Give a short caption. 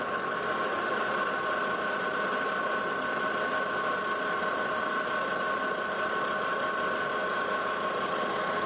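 Lodge and Shipley manual metal lathe running steadily with a whine of several steady tones while it takes a turning cut on a high-carbon steel hex bar, reducing a step to one inch.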